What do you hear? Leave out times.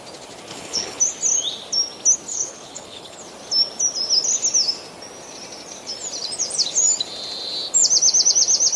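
Songbirds singing in short phrases and rapid trills.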